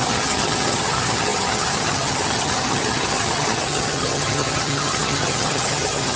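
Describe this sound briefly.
Steady, loud machinery din of a ship's engine room.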